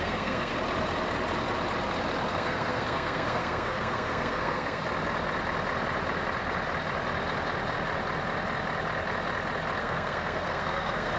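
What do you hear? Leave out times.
Scania truck diesel engines idling steadily, an even low rumble that does not change in level or pitch.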